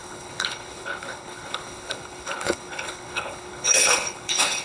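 Light, irregular metallic clicking and ticking as a nut and washer are spun off by hand from the threaded rod of a homemade harmonic balancer installer. About four seconds in comes a louder ringing metal clink.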